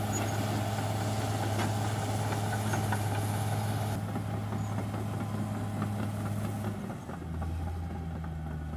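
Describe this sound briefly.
CAT D6R XL bulldozer's diesel engine running steadily.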